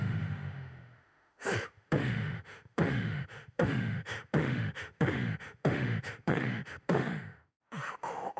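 Beatboxing into a microphone: a deep booming hit that fades over about a second, then, after a short pause, a steady driving beat of vocal kick and snare sounds, the deep hits sliding down in pitch. The beat stops near the end.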